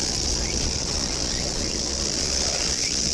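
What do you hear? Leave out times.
Light rain pattering on a lake's surface, faint scattered ticks over a steady high hiss, with a low wind rumble on the microphone.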